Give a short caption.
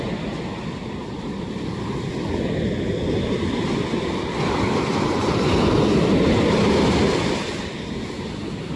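Sea surf breaking against rocks, the broken water pouring back down off them.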